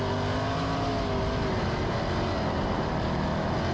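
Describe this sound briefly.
A 360 sprint car's V8 racing engine heard from the cockpit, running hard at race speed.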